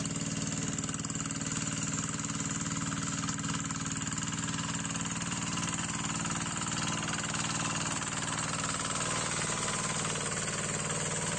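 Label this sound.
hand tractor engine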